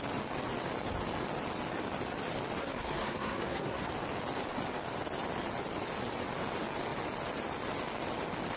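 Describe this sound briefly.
Heavy rain falling steadily on a paved road and the fields beside it: a dense, even hiss with no letup.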